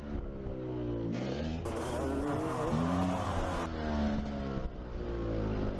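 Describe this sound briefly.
An engine revving, its pitch sliding up and down.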